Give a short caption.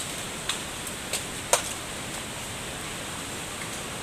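Steady background hiss with a faint high steady tone.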